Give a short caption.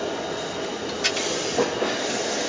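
Fukui Railway 770-series tram running along street track, heard from inside the cab: steady running noise from wheels and motors.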